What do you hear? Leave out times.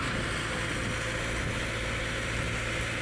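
Diesel engines of JCB 3DX backhoe loaders running steadily near idle.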